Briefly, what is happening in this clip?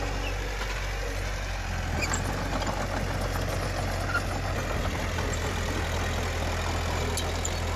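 Diesel engine of heavy earth-moving machinery running steadily under a continuous low drone, with a couple of brief sharp clanks.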